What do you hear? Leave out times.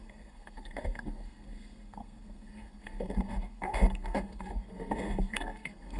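Water lapping and slapping against a kayak hull.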